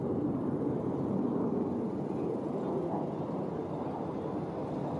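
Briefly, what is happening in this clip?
Loud, steady rumbling noise with no distinct rhythm or pitch.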